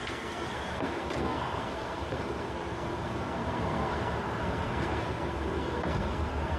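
Norfolk Southern diesel-electric freight locomotives running as they approach, a steady low rumble, with a few sharp clicks, the loudest near the start and one near the end.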